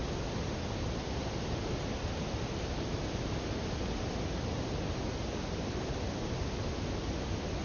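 Steady, even hiss with no knocks, calls or other distinct sounds standing out.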